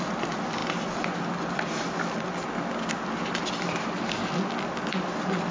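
Sheet of A4 paper being folded and creased by hand: a few faint crinkling ticks and soft rustles, with a longer rustle near the end, over a steady background hiss.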